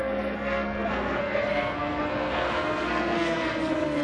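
Race car engines running at speed on the track, several engine tones at once, their pitch sliding slowly down as the cars pass. Near the end a Mazda DPi prototype sweeps past.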